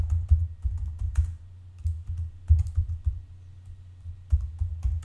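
Typing on a computer keyboard: three quick runs of keystrokes with short pauses between them.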